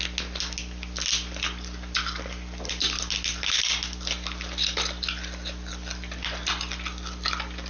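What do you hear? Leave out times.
Close-up eating of king crab legs: irregular sharp cracks and snaps of crab shell being broken and pulled apart by hand, with wet chewing and lip smacking and now and then a clink against a glass bowl.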